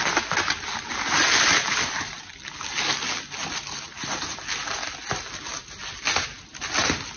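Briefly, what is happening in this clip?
Clear plastic stretch wrap being pulled and peeled off a parcel by hand, crinkling and crackling in uneven swells.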